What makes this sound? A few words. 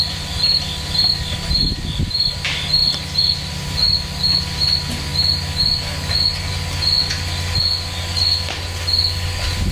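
insect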